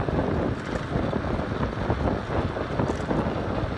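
Wind buffeting the microphone of a camera mounted on an electric bike riding at about 35 km/h, over the rolling noise of mountain-bike tyres on pavement. The steady, loud noise rumbles most strongly in the low end.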